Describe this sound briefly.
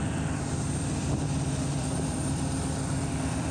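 Tow boat's engine running steadily at speed as it pulls a parasail, a constant loud drone.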